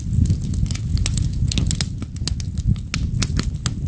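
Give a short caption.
Wood campfire crackling, with frequent irregular sharp pops and snaps over a low steady rumble.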